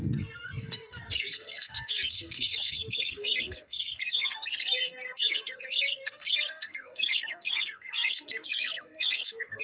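Budgerigars chattering in a flock: rapid harsh squawks and chirps, several a second, thickest after the first couple of seconds. A few low thumps sound in the first second or so.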